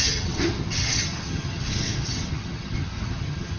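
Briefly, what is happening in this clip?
Empty covered hopper cars of a freight train rolling slowly on a curve: a steady rumble of steel wheels on rail, broken by repeated high squeals of wheel flanges grinding against the curved track and occasional clacks over rail joints.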